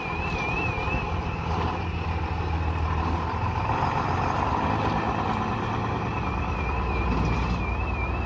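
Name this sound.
bus engine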